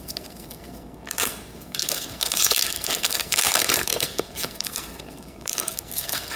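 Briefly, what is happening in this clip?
A foil trading card pack being torn open.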